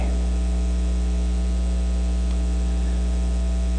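Steady electrical mains hum, low and unchanging, with a stack of higher overtones above it.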